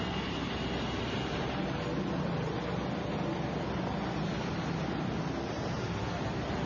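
Steady roadside traffic noise, with motorcycles passing close by over the running diesel engine of a Hitachi Zaxis 75 mini excavator.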